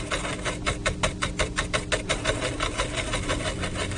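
Small brush scrubbing isopropyl alcohol over a circuit board's solder pads, in rapid back-and-forth strokes of about eight to ten a second.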